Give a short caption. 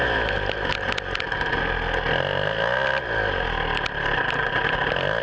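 Beta 300 RR two-stroke enduro motorcycle engine, heard close from the handlebars while riding a dirt track. Its pitch rises and drops again and again as the throttle opens and closes, with scattered clicks and knocks from the bike over the rough ground.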